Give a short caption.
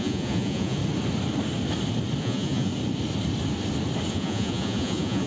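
Freight train of covered hopper wagons rolling past close by: a steady, loud rumble of wheels on the rails that holds without a break.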